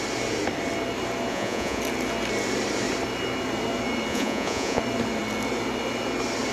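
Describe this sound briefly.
Shark corded upright vacuum cleaner running steadily on carpet, a constant motor whine over its suction rush.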